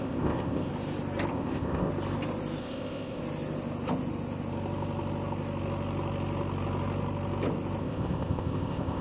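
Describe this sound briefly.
Diesel engine of a JCB 3DX backhoe loader running steadily while the backhoe arm digs. A few sharp knocks are scattered through it.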